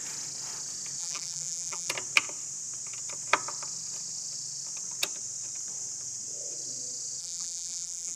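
A handful of sharp metallic clicks and taps from a screwdriver working the screw of a scooter's rear brake cable clamp at the brake arm, the loudest about two and three seconds in. Under them a steady high-pitched hiss.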